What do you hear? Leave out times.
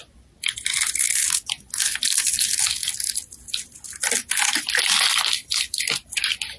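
A snap-off utility knife blade scraping across a crosshatch-scored bar of soap, breaking off small cubes with a dry, crackly crunch.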